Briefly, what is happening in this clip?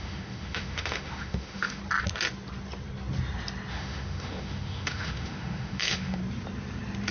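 Small plastic toy parts clicking and tapping against each other and the table as a Kinder Joy capsule toy car is fitted together by hand: scattered sharp clicks.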